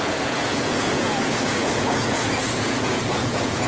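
Double-stack container cars of a BNSF freight train passing close by: the steady, loud running noise of steel wheels on the rails and the cars going by.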